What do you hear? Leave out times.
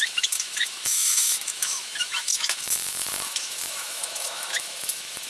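A metal spoon clinking and scraping against a small stainless steel cup as an egg yolk is worked out and tipped into a stainless steel mixing bowl: a string of light clinks and scrapes.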